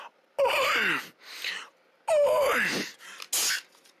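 A person's voice making two long, breathy moans that each slide down in pitch, with a short hissing burst near the end.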